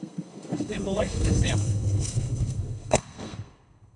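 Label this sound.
duck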